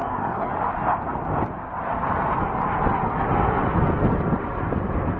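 Jet engine noise from a Sukhoi Su-30SM fighter's twin AL-31FP turbofans as it flies overhead, a steady rushing roar.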